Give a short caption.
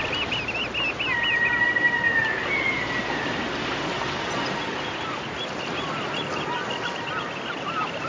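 A large flock of waterbirds calling over one another in a dense, continuous chatter.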